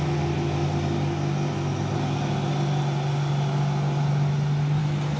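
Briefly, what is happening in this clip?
Diesel engine of a heavily loaded tandem-axle cargo truck pulling under load at steady revs as it passes and drives away: a steady deep engine drone.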